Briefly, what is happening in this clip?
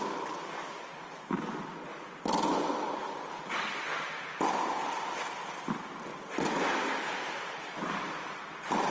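Tennis rally.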